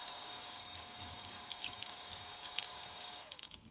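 A wooden spoon clicking and tapping against a small glass jar while stirring grated parmesan into a cream, in quick irregular strokes about two or three a second. A steady faint whine runs underneath and stops near the end.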